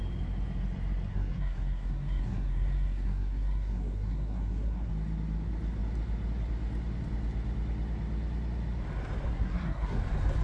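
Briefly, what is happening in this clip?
Semi truck's diesel engine running with road noise, heard from inside the cab.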